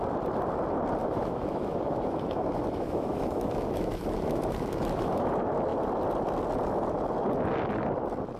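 Wind rushing loudly over the microphone of a bicycle descending a mountain road at speed, a steady roar of noise that eases slightly near the end.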